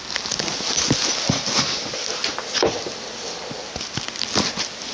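Handling noise: a string of irregular light taps and clicks, with one sharper knock about three seconds in.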